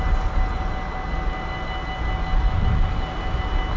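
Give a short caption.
Dutch level-crossing warning bells ringing steadily with the barriers down, signalling the crossing is closed for a train, over a low rumble.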